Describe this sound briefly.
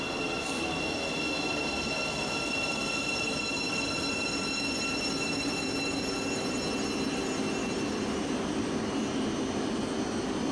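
Thameslink Class 700 electric multiple unit braking to a stop with a falling electric whine. It stands humming at the platform.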